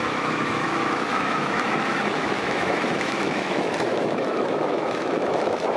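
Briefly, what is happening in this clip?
Ride on a Yamaha Enticer 125 motorcycle through wet streets: a steady rush of wind on the microphone and tyre hiss over the engine's running.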